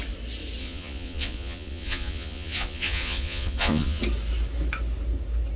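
Handling noise: scattered light clicks and small knocks, with one louder knock about three and a half seconds in, over a steady low hum.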